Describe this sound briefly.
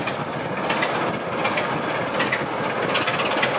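Train moving slowly along the line, wheels clicking irregularly over the rail joints, growing gradually louder.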